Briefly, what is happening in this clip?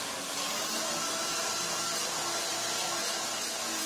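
Corded electric drill running steadily with an abrasive sanding drum, grinding the surface of a fiberglass cowl. The motor's whine wavers a little in pitch a few times as the drum's load changes.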